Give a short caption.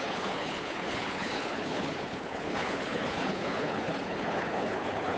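Double-stack container freight train rolling on curved track: a steady, loud rumble and rattle of cars and wheels on the rail.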